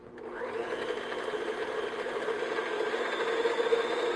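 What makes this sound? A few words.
stand mixer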